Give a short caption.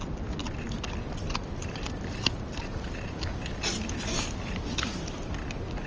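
Shiba Inu gnawing a hard cowhide chew: scattered sharp clicks and crunches of teeth on the hide.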